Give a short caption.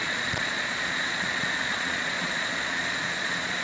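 Steady rushing hiss of a tall waterfall's water falling onto rocks.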